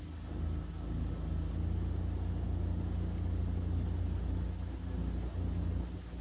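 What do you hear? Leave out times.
Small boat's motor running steadily under way, a low drone with a few steady pitched tones, mixed with water and wind noise over the hull.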